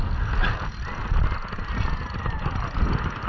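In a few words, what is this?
wind noise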